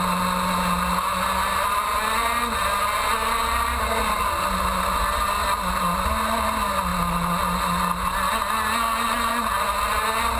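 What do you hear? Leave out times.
Onboard sound of a KZ2 shifter kart's 125cc two-stroke engine racing at full throttle, its note repeatedly dropping and climbing again as it brakes into and accelerates out of corners. Low rumble of wind and vibration on the microphone underneath.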